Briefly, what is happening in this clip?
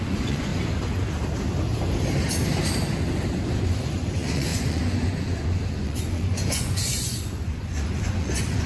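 Double-stack intermodal freight train's well cars rolling past close by: a steady, loud rumble of wheels on rail, with scattered sharp clicks now and then.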